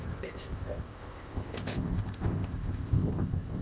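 Wind buffeting the microphone, heard as a heavy, uneven low rumble.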